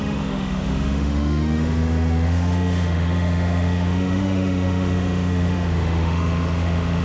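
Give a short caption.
Can-Am Maverick X3 Turbo RR's turbocharged three-cylinder engine running at low trail speed, its pitch dipping and rising with the throttle a couple of times.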